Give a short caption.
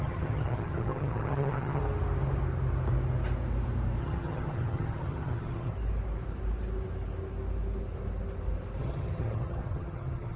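Outdoor dusk ambience: insects trilling in a steady high-pitched drone over a constant low rumble, with a few faint short chirps here and there.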